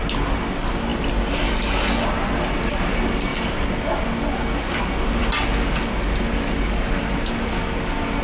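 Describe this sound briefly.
Eating pakhala, rice soaked in water, by hand from a steel bowl: scattered small wet squishes, drips and clicks as the fingers scoop and squeeze the rice, with chewing, over a steady low hum.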